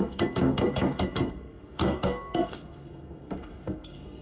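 A fork clinking quickly against a bowl as mashed banana and ground flaxseed are mixed, about seven strikes a second for the first second and a half. About two seconds in come two louder knocks that leave the bowl ringing briefly, then a few fainter taps.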